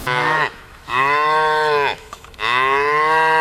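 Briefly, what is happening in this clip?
Young calves mooing.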